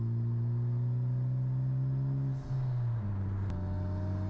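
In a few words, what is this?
car engine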